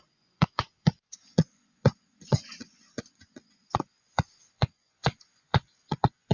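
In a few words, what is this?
chopping wood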